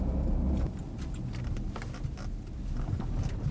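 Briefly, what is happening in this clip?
Base Porsche Cayenne with the VR6 engine driving, heard inside the cabin: a low engine and road rumble with scattered knocks and clicks.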